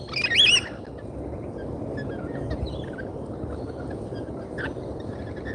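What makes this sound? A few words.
lorikeet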